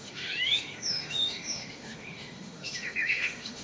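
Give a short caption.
Wild songbirds chirping and singing, short calls and phrases following one another throughout.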